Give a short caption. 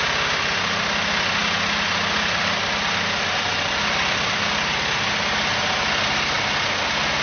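The Up-Right scissor lift's old air-cooled Wisconsin two-cylinder engine running steadily as the lift drives slowly under its own power.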